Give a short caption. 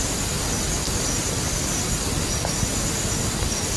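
Steady high-pitched insect chirring, like crickets, over a continuous background hiss, with a few faint clicks.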